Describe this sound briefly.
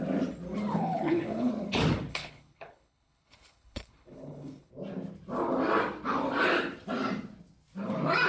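Border Collie puppies play-fighting, growling and barking in irregular bursts.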